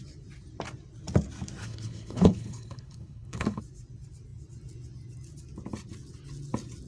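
Hands turning over and pressing raw fish pieces on a plastic tray: a few soft, scattered knocks and wet slaps, the loudest a little under two and a half seconds in, over a low steady room hum.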